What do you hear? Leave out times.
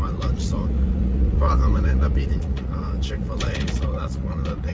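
Delivery van cab noise while driving: a loud, steady low rumble of engine and road, with scattered clicks and brief bits of voice over it.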